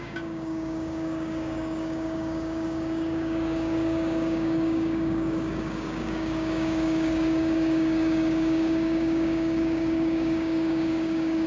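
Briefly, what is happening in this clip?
Billy Goat P2000 stand-on Hurricane leaf blower running and blowing, a steady whine over a rush of air.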